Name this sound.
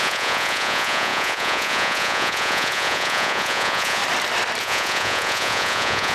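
applause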